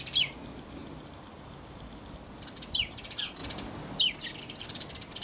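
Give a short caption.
Small birds singing and chirping: short high notes, many sweeping quickly downward, with a couple of fast trills, repeating with short gaps.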